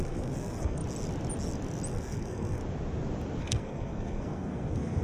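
Shallow river rapids rushing over rocks, a steady wash of water noise, with a single sharp click about three seconds in.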